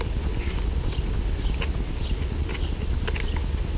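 Light, irregular clicks and taps as an angle grinder's disc guard is rotated round its collar by hand and unclipped, over a low steady rumble.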